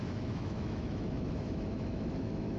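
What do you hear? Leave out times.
Motorcycles riding at highway speed, with heavy wind rushing over the camera microphone and engine hum underneath that rises and falls gently in pitch.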